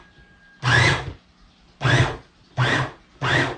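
Electric food processor run in short pulses: about four quick bursts, each a fraction of a second long, its motor whirring up in pitch at every press as it grinds raw chicken breast and onion.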